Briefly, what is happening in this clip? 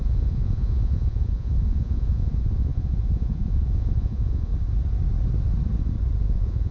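Motorcycle riding at road speed: a heavy, steady wind rumble on the camera microphone, with the BMW F700GS's parallel-twin engine faintly audible underneath.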